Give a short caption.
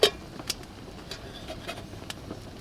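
Mushroom soup simmering in a metal pot on a small wood stove, with a steady low hiss and scattered clicks and crackles.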